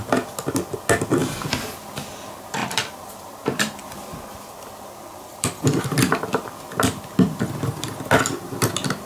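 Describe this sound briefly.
Plastic K'nex rods and connectors clicking and snapping together as they are handled and fitted.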